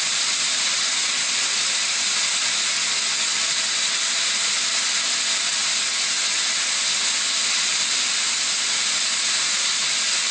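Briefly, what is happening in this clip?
CNC lathe running with coolant spraying, a steady loud hiss.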